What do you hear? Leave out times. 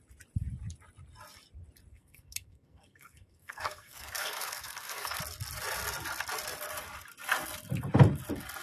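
Wet nylon fishing net being hauled in by hand.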